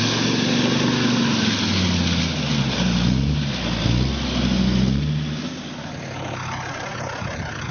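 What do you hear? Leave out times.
Land Rover Discovery's engine revving up and down repeatedly as it drives through a deep muddy water hole, over a rush of churned water.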